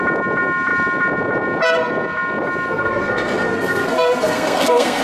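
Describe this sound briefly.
A passenger train's diesel locomotive approaches, sounding its horn in short blasts.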